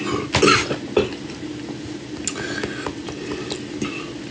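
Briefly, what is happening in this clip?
A person eating: quiet mouth and breathing sounds between bites.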